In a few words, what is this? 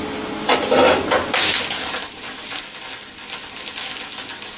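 arc welder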